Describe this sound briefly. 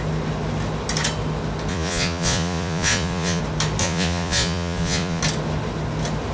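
Irregular metal clicks and clinks of a wrench, nuts and washers on a caster's mounting bolts and the steel tray of a tool cart, as the caster is refitted with lock washers.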